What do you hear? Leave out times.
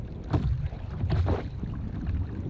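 Wind buffeting the microphone in a gusting low rumble, with water slapping and splashing against a sit-on-top kayak's hull in scattered small knocks and splashes.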